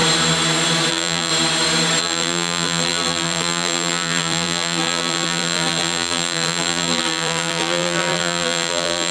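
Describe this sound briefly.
AeroQuad quadcopter's four motors and propellers running steadily at high power as it strains to lift a seated person: an even, unbroken whir with a thin high whine over it.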